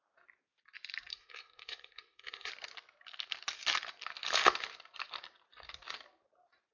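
Plastic card-pack wrapping crinkling and tearing as it is handled during a trading card break, a run of crackles with the loudest tear a little past the middle.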